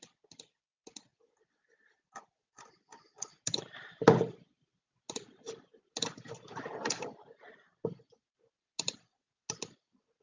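Irregular clicks and taps of a computer keyboard and mouse, with a heavier knock about four and a half seconds in.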